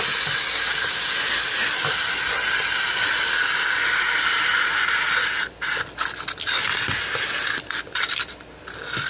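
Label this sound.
dog paws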